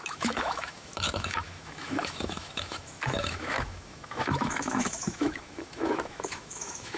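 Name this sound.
ice and water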